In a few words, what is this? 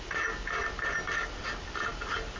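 nut threading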